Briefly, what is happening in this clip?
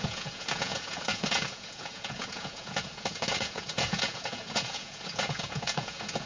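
European hedgehog moving about in dry straw bedding: irregular rustling and crackling of the straw, in louder clusters with quieter stretches between.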